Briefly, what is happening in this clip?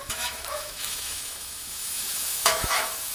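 Potato, bacon and vegetable hash sizzling on a Blackstone steel flat-top griddle, with a metal spatula repeatedly scraping and clacking against the griddle plate as the food is turned.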